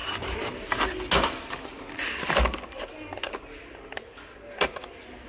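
Packaged bamboo floor mops being handled on a shelf: wooden handles knocking and cardboard packaging rustling, with a sharp knock just over a second in, a rustle around the middle and another sharp knock near the end.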